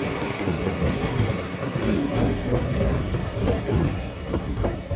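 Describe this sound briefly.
Single-car Eizan Electric Railway electric train (car 724) pulling away from the station, its wheels rumbling and clacking over the rail joints and points in several quick clusters.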